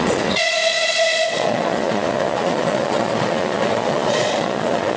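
Ivolga 2.0 (EG2Tv) electric multiple unit passing at speed. It sounds a short horn blast about half a second in, lasting about a second, over the steady running noise of the carriages going by.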